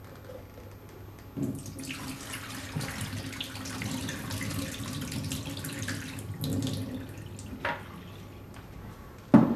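Water pouring out of a Kärcher steam cleaner's plastic water tank into a stainless steel sink for several seconds. Near the end come a click and a few loud plastic knocks as the tank is set back into the steam cleaner's body.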